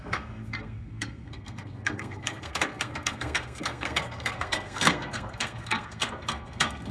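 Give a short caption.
Ratcheting screwdriver clicking in runs of quick ratchet clicks with short pauses, as it tightens screws into the sheet-metal side of a charcoal grill.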